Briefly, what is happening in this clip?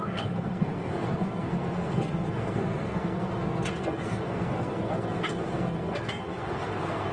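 Small diesel locomotive of a bush tramway running slowly along the track, its engine a steady low drone under the rattle of the train, with irregular sharp clicks and knocks from the wheels and couplings.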